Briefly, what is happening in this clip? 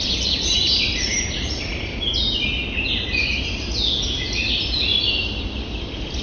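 Forest ambience of many small birds chirping and calling in overlapping bouts, over a low steady rumble.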